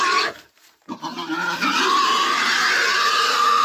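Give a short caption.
A pig squealing loudly in four long screams with short breaks between them, as it resists being pulled along on a rope.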